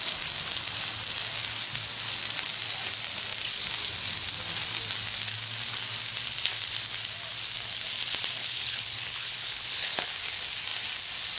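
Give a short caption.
Sausages sizzling on an oiled stainless-steel barbecue hotplate.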